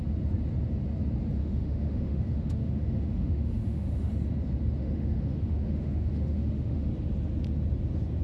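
Steady low rumble of engine and airflow noise inside the passenger cabin of an Airbus A320neo airliner descending on approach to land.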